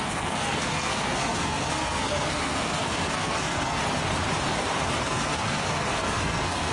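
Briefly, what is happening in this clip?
Steady heavy rain falling, an even hiss with a few scattered drip ticks.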